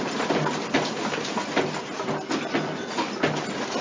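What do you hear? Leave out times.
A house's fittings and loose contents rattling and clattering as it shakes in a strong earthquake: a constant, dense run of small knocks and rattles.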